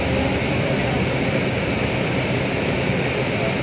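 Steady low rumble and hiss of a vehicle in motion, heard from inside an airport apron bus.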